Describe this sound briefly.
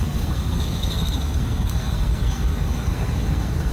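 Outdoor ambience.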